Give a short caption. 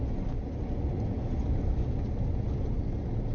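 Steady low rumble of a car on the move, engine and tyre noise heard from inside the cabin.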